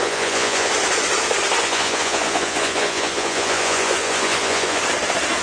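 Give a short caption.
Norfolk Southern freight train's covered hopper cars rolling past close by, their wheels clattering over the rail joints.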